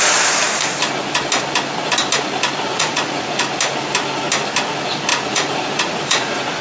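Plantain slices sizzling in hot frying oil, the sizzle dying away about half a second in and leaving sporadic sharp crackles and pops, a few each second, over a low steady hum.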